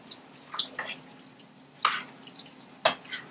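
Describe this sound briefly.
Vegetables being stirred in a pot with a utensil: irregular wet squishing and scraping, with a few sharper knocks of the utensil against the pot.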